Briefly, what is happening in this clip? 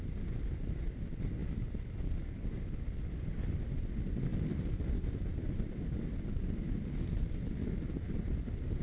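A motorcycle cruising at freeway speed, heard from the bike: a steady rush of wind buffeting the microphone over the engine and road noise, heaviest in the low rumble.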